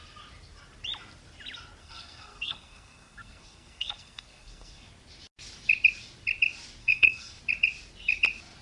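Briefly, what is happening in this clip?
Female quail calling.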